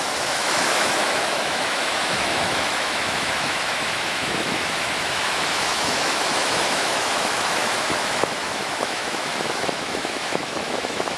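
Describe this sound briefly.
Small waves breaking on a sandy shore.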